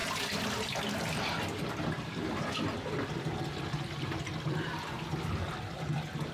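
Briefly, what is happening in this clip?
Rinse water draining from a Giantex twin-tub portable washing machine.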